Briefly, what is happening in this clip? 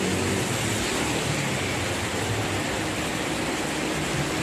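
Heavy rain pouring down steadily, an even, unbroken hiss of downpour.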